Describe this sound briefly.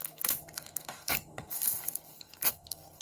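Glossy slime mixed with clay, foam beads and glitter being pressed and kneaded by hand, giving an irregular run of wet crackles and pops.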